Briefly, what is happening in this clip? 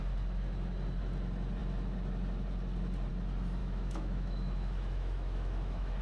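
Diesel engine idling steadily, a loud low drone.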